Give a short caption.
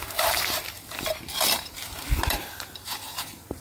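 Metal utensils and dishes clinking and knocking during cooking: an irregular scatter of short clicks with a few brief scraping rustles.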